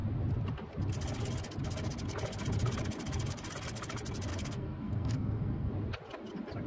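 A steel foot lever being fitted by hand onto its shaft on a 1960s Honda CB77 engine: faint metal-on-metal scraping and rubbing for about four seconds, then a few scattered light clicks.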